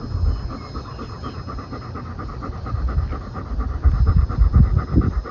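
German Shepherd panting in a rapid, even rhythm, with low rumbles that grow louder about four to five and a half seconds in.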